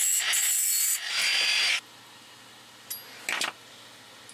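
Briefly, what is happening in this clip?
Small rotary tool with a cut-off disc grinding through a thin metal can, cutting it open.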